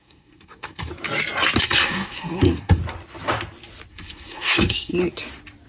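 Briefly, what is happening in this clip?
A guillotine paper trimmer cutting printed card.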